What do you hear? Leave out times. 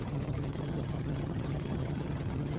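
Helicopter engine and rotor running in flight, heard from inside the passenger cabin as a loud, steady low drone. A faint high whine comes and goes over it.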